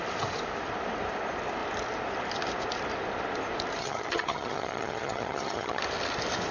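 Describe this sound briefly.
Steady outdoor hiss of wind and flowing river water, with a few sharp clicks and crackles of plastic bottles being handled.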